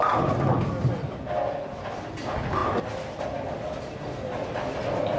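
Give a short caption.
Bowling alley in play.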